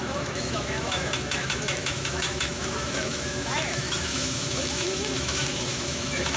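Fried rice and egg sizzling on a hibachi griddle while the chef's metal spatulas scrape and chop across the steel plate. About a second in comes a quick run of sharp clicks, spatula edges rapping the griddle, for about a second and a half.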